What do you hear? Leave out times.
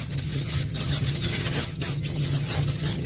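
Clear plastic bag rustling and crinkling steadily as large crackers are pulled out of it, over a steady low hum.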